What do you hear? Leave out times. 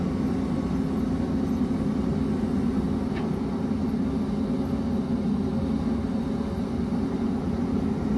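Hyundai 220LC crawler excavator's diesel engine running steadily under digging load, with a few faint clicks along the way.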